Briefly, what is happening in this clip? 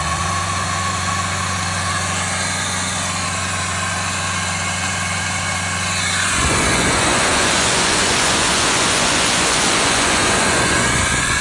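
Engine of a trailer-mounted machine running steadily.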